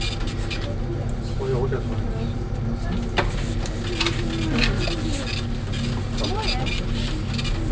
audresseles, kleiner supermarkt
mittags im kleinen supermarkt des ortes, diverse stimmen, das brummen der kühlanlage, das klingeln der kasse
fieldrecordings international:
social ambiences, topographic fieldrecordings
marktplatz, supermarkt